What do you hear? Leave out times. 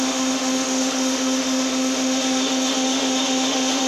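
Pet food processing line machinery running: electric motors hum loudly and steadily, with a slight regular pulsing.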